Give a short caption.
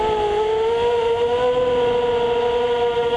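FPV racing quadcopter's brushless motors whining in flight on a 3S battery, heard through the onboard camera, the pitch wavering up and down with the throttle.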